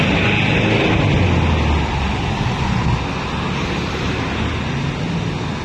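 Wind buffeting the microphone: an uneven low rumble with a hiss above it, easing off gradually.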